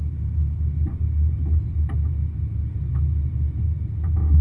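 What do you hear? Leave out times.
Off-road vehicle engine idling as a steady low rumble.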